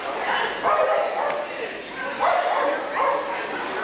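A dog barking and yipping, a handful of short high calls in two clusters, about a second in and again near three seconds, over voices in a large hall.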